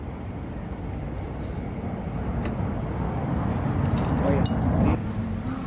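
Street traffic: a car going by on a narrow street, its rumble growing louder over a few seconds and cutting off about four and a half seconds in.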